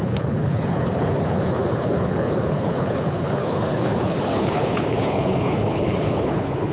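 Ocean surf washing over steady wind rumble on the microphone.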